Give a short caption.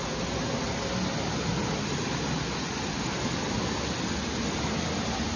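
Waterfall pouring into a pool.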